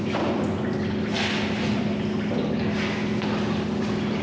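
A car wash foam brush scrubs soapy lather over a car's roof and body in several swishing strokes about a second apart, with running, dripping soapy water. A steady hum from the wash bay's pump runs under it.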